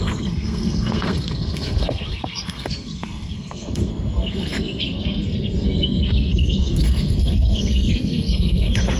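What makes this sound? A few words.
bird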